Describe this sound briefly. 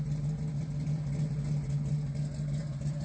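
1972 Chevrolet Camaro Z28's radically cammed 350 V8, bored to 377, idling steadily.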